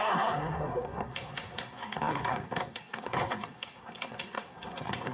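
Audience noise: a murmur of voices with many irregular sharp clicks.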